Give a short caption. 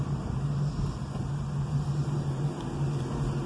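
Steady low hum of a car's engine and road noise heard from inside the cabin while driving.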